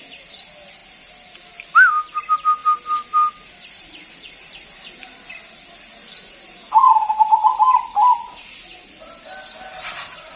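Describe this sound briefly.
Zebra dove (perkutut) singing.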